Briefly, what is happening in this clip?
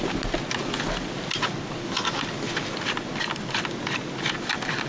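Irregular sharp clicks and taps of the plastic parts of an OLPC XO laptop and small tools being handled during disassembly.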